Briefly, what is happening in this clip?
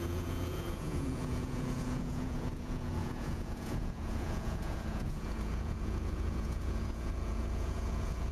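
Dennis Trident 2 double-decker bus with Alexander ALX400 body, heard from a passenger seat inside: the engine and driveline running under way, with a deep hum throughout.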